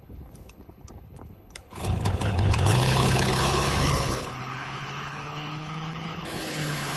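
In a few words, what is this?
kart engine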